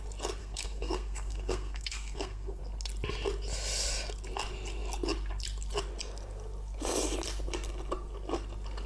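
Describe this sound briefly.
Close-up chewing and crunching of spicy papaya salad and raw leafy greens, many small irregular crunches and wet mouth clicks.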